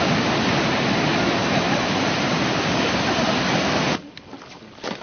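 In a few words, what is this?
ocean surf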